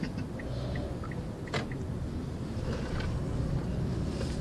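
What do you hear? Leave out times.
Inside a moving car: a steady low rumble of engine and road noise.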